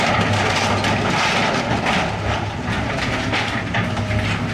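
Tracked excavator's diesel engine running steadily while its grapple tears into a building's metal roof and framing, with a series of crunches and clanks of sheet metal and debris.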